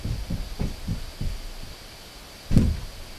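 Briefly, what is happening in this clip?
Dull, low thumps or knocks.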